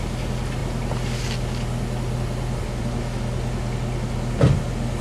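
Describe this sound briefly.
Car engine idling steadily.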